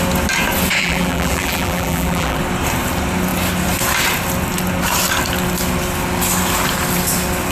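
Potato egg salad being stirred in a stainless steel bowl: soft wet scraping and squishing, with a few clinks of the utensil against the metal bowl, about half a second in and again around three and a half and four and a half seconds in. A steady low hum runs underneath.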